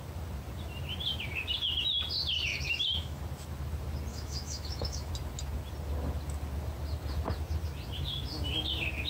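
A songbird singing two quick warbling phrases, one about half a second in and one near the end, with a few short chirps between. Underneath is a faint, steady low rumble.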